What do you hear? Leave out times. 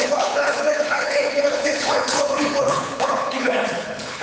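Sneakers landing, stepping and shuffling on a wooden gym floor during kicking cardio moves, a scatter of light thuds under a man's raised voice.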